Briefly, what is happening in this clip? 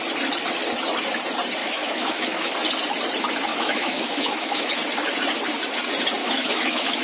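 Tap water running steadily and splashing into a trout-egg incubation trough, a constant rushing splash.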